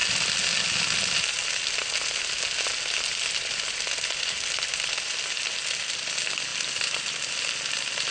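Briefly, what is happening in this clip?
Grated vegetable, sliced bacon and a sausage frying in a cast iron skillet: a steady sizzle with a few faint pops.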